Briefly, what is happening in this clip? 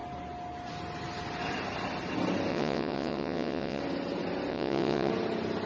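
Electric-motor-driven tire strip cutter running with a steady mechanical hum.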